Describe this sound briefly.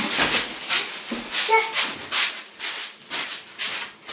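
Irregular rubbing and rustling from things being handled close to the microphone.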